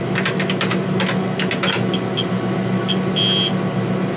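Keystrokes on the TRS-80 Model 16B's keyboard: a quick run of key clicks in the first two seconds as a command is typed. Then come a few short high beeps, one of them longer, about three and a half seconds in, over a steady low hum.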